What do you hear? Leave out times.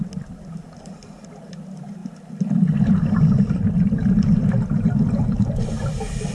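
Scuba diver breathing through a regulator underwater: two long exhalations rumbling out as bubbles, each ending in a short hissing inhale, with quieter water noise between them.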